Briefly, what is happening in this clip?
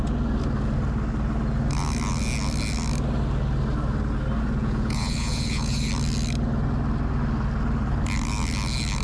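Boat engine running steadily, a low continuous drone.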